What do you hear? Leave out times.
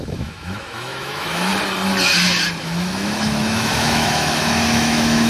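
Off-road 4x4's engine working hard under load in a mud hole.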